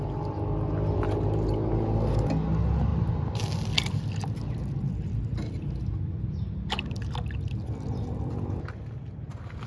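Water being ladled from one steel cooking pot into another, pouring and splashing, with a few sharp metal clinks, loudest about four seconds in and again near seven.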